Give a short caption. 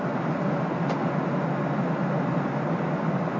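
Steady, unchanging cabin noise inside a Boeing 737-800 in flight: the rush of air along the fuselage and the hum of its CFM56 jet engines.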